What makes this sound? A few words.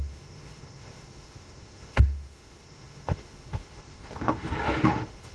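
wood chopping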